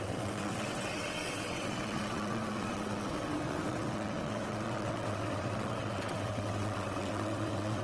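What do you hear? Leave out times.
A dump truck's diesel engine runs.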